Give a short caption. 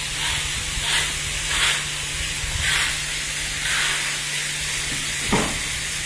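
Steady sizzling of T-bone steak grilling.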